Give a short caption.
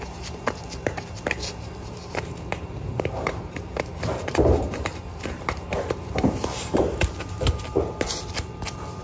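Soft rustling and scattered light taps and clicks of a gloved hand handling a mule's trimmed hoof.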